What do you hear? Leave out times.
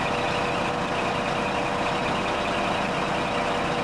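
Scania P340 fire truck's diesel engine idling steadily, close by.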